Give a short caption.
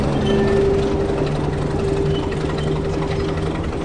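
Diesel-electric locomotive NSU 52 running along the track and moving away.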